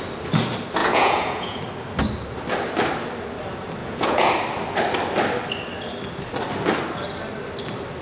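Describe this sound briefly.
Squash rally: the ball cracking off rackets and the walls at irregular intervals, with shoes squeaking briefly and often on the wooden court floor.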